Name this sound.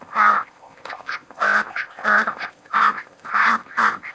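duck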